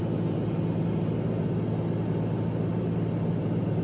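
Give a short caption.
Single-engine propeller plane's engine and propeller droning steadily, heard inside the cockpit with a wash of airflow noise, on final approach to landing.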